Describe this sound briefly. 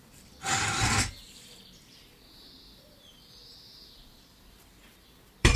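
Metal parts of a rusty vintage camping stove being handled and pulled apart: rattling, scraping and clunking of the cooking ring and burner drum against the fuel tank.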